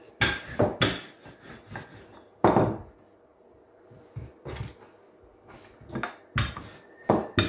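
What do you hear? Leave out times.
Wooden rolling pin rolling out chapati dough on a countertop, with irregular sharp knocks as the pin strikes and rolls across the counter.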